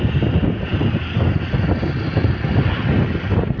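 Steady noise of a car moving along a road, heard from inside the cabin. A voice starts up at the very end.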